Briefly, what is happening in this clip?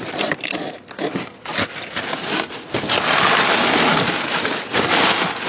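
Cardboard boxes and paper packaging in a dumpster being shoved aside and crushed by hand.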